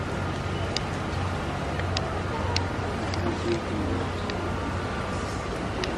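Steady low hum of city street noise with faint, muffled voices and a few short, sharp clicks scattered through.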